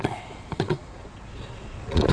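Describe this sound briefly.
Handling noise: a few light clicks.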